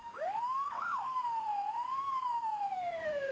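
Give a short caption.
Fire engine sirens sounding as they pass.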